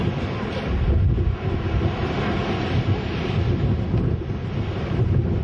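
Storm-force wind buffeting the camera microphone in heavy, uneven gusts, a loud rumbling roar, with waves breaking on the shore mixed in beneath it.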